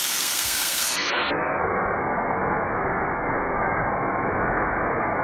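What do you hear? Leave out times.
Steady rush and splash of a small waterfall spilling in thin streams over layered rock ledges onto the rocks below.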